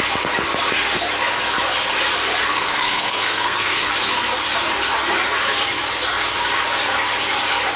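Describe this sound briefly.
Steady splashing and trickling of circulating water in a fish tank.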